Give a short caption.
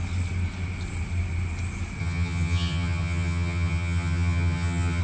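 Massey Ferguson 188 tractor's engine idling steadily.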